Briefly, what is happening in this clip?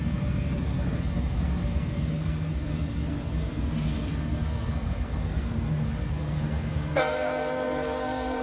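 Freight train passing a grade crossing.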